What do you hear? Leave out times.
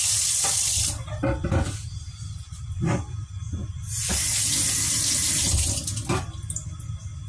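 Kitchen tap running into a stainless-steel sink while something is rinsed under it, with scattered clinks and knocks.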